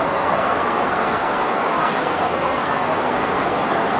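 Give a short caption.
Approaching trains on an elevated multi-track line: a steady, even rumble of wheels on rail that grows slowly louder, over the noise of the surrounding city.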